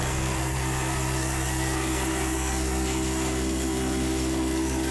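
Mini tractor engine running steadily under load, pulling a one-bottom plough through the soil, with an even low hum at a constant pitch.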